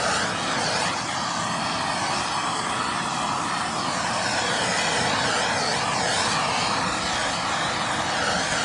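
Handheld gas blowtorch burning steadily close by, its flame played over wooden hull planking to dry the caulked seams before priming.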